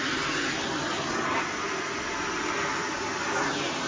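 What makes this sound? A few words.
vacuum cleaner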